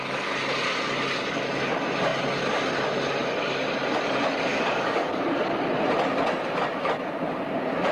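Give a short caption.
Diesel locomotive working hard as it pulls a passenger train away.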